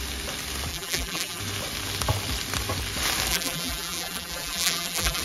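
Sliced onions and mushrooms sizzling in olive oil in a frying pan, stirred with a wooden spoon. The sizzle grows louder about two and a half seconds in, when the stirring gets going, with occasional light taps of the spoon.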